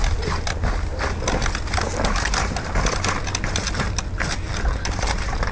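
Trials motorcycle with the engine off, bounced and hopped on gravel: tyres crunching and scuffing on loose stones, with many irregular small clicks and crackles.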